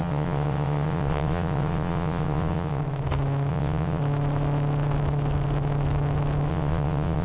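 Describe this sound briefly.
Motorcycle engine running at a steady cruising speed under wind rush, its note holding level and shifting in steps.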